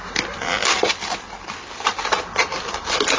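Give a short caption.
A tea packet being torn open and crinkled by hand: irregular sharp crackles and rustles of packaging.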